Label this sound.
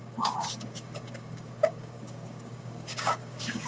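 paper rustling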